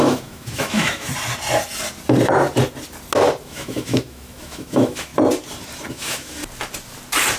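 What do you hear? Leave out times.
Pine boards being pushed together onto wooden dowels in a dry fit: a series of irregular wooden knocks and scraping rubs as the dowel joints are seated.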